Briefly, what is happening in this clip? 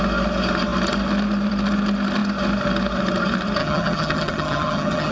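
Off-road vehicle engine running hard on a dirt trail.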